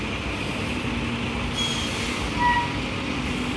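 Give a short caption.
Cars driving off a chain ferry's steel loading ramp over a steady diesel engine hum.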